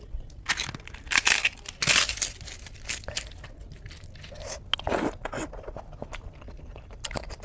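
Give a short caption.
Close-miked eating: fingers mixing rice with dal in a steel plate, and chewing of the mouthfuls.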